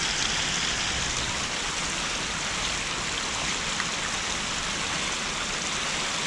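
Shallow river running over rocks in a small riffle: a steady, even rushing of water.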